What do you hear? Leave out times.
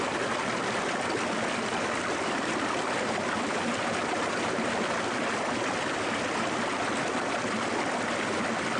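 A stream of running water flowing steadily, an even rushing and trickling that holds unchanged throughout.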